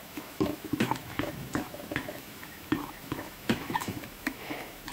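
Pink slime being stirred with a plastic spoon in a glass bowl: faint, irregular sticky squelches and clicks, a few a second, as the borax-glycerin activator thickens it.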